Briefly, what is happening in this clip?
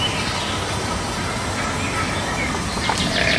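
Outdoor ambience: a steady low rumble under scattered bird chirps and thin whistled calls.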